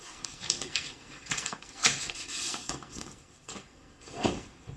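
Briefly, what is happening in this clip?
Paper cards and a letter being handled and pulled apart: a few short, irregular, quiet rustles and scrapes of paper.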